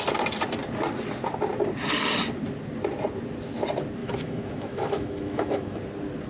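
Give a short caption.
Hands working gas-line fittings inside a camper's metal access compartment: scattered clicks and light taps.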